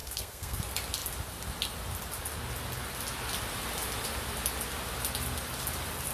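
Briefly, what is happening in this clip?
Rain falling in a storm, with close drops striking in sharp ticks over a steady low rumble.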